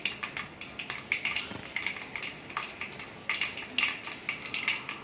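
A tempering of mustard seeds and split black urad dal frying in hot oil, crackling with irregular sharp pops several times a second as it browns toward golden.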